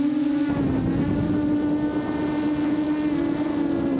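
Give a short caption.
Walkera Runner 250 quadcopter's brushless motors and propellers whining, recorded by the camera on board.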